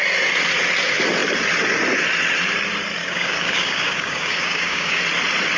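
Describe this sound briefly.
Off-road pickup trucks, Jeeps and a quad driving past one after another on beach sand, their engines running under a steady hiss.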